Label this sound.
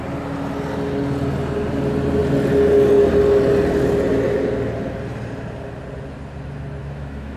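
vehicle engine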